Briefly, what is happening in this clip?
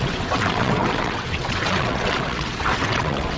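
Dragon boat crews paddling hard.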